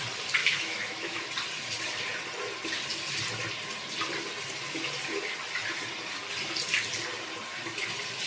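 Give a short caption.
Tap water running into a bathroom sink, with irregular splashes as water is scooped up and splashed onto the face to rinse it.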